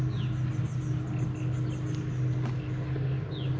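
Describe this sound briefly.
A steady low engine hum runs throughout, with birds chirping over it.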